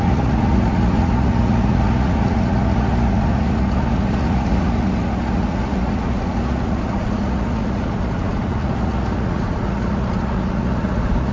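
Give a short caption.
A 1979 Chevrolet Corvette's V8 with dual exhaust, heard from inside the cabin as a steady engine drone while the car is driven.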